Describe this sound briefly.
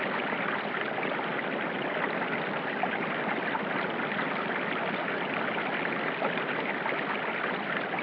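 River water rushing over rapids, a steady even rush with no pauses.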